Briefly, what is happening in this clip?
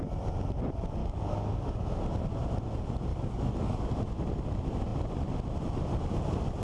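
Steady wind noise buffeting the microphone over the low rumble of a vehicle on the move.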